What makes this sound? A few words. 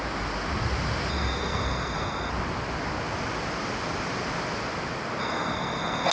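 golf drive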